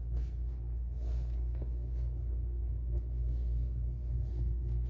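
A steady low hum with a faint tone above it, and a few faint scattered clicks from a cat crunching dry kibble at its bowl.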